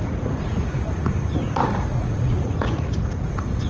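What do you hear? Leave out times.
Tennis balls struck back and forth in a baseline rally on a hard court.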